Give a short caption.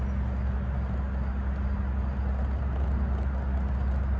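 CSX freight train of covered hopper cars rolling past: a steady low rumble.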